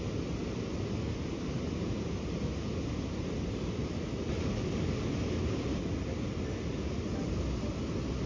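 Steady wind rumble on the microphone, heaviest in the low end, swelling slightly about halfway through.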